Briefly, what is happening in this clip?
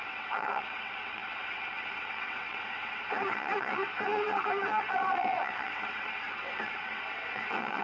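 A K-PO DX 5000 CB radio receiving an FM transmission.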